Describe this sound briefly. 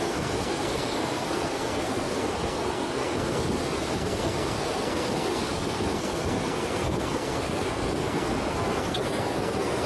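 Wind buffeting the phone's microphone over a steady rush of river water.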